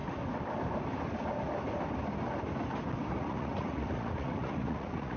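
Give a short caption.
Alsthom AD24C diesel-electric locomotive running along the line at speed, heard from beside its cab: a steady mix of engine and wheels running on the rails, with a clickety-clack from the track.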